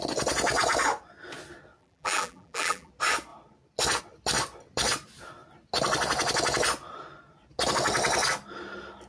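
Beatboxer's vocodah scratch: an inward click roll, the tongue vibrating while air is drawn in through closed, angled lips, giving a rattling, buzzy scratch. A long scratch at the start, then about six short quick scratches, then two more long ones and another beginning near the end.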